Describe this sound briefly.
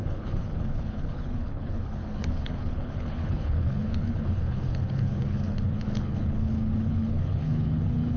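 Loud, steady low engine rumble with several droning tones that slowly shift in pitch, and a few sharp clicks scattered through it.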